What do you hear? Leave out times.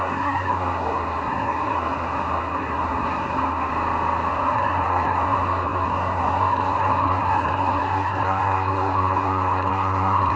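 Snowmobile engine running steadily while towing a snow groomer, with its pitch shifting slightly now and then.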